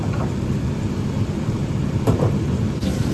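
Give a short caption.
Steady low room rumble of a restaurant dining counter.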